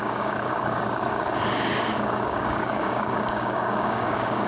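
Steady background hum and noise, with no distinct event.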